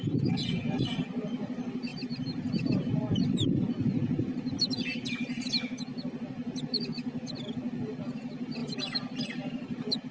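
Babblers giving short, high chirping calls in scattered clusters over a steady low hum.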